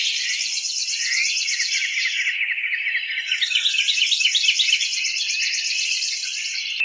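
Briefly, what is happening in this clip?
Many songbirds singing at once in a dense, overlapping chorus of chirps and trills.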